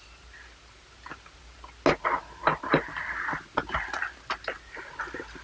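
Plastic postal mailer bag crinkling and rustling as hands turn it over and work at its sealed edge. A sharp click comes about two seconds in, followed by scattered small clicks and taps.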